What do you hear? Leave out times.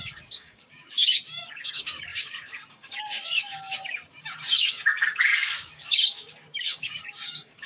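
Mixed aviary flock of budgerigars and zebra finches chattering and calling: many short, high-pitched calls overlapping continuously with no pause.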